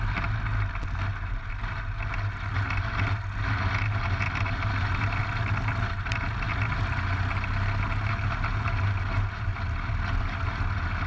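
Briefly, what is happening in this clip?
Briggs & Stratton LO206 single-cylinder four-stroke kart engine running loud and fairly steady, close up from the kart's front fairing.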